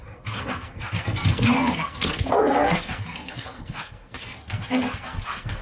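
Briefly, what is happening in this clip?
Two Australian Shepherds playing rough and chasing, giving yips and barks, with the quick clatter of their claws on a tile floor.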